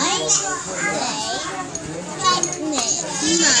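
Young children chattering and squealing in high voices, with a laugh at the end.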